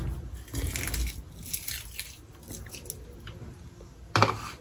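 Hands squishing raw chicken pieces with sliced onion, turmeric, salt and oil in a bowl: faint, soft, wet squelching, with one sharp knock near the end.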